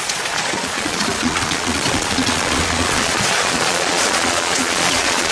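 Rushing water of a small rocky creek, a steady hiss that grows louder, with a few light footsteps and clicks.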